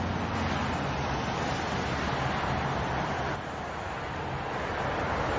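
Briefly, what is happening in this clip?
Continuous jet airliner engine noise, steady and loud.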